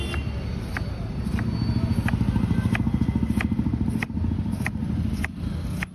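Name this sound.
knife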